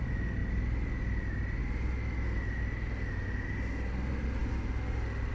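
Harley-Davidson Pan America's 1250 cc Revolution Max V-twin running steadily on the move, a low even rumble with a thin steady high whine over it.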